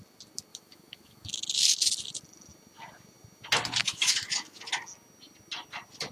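A rose-ringed parakeet bites into a slice of fresh fruit held out by hand, making a quick run of crisp crunching clicks about three and a half seconds in. Scattered beak clicks follow as it chews. A short hiss comes about one and a half seconds in.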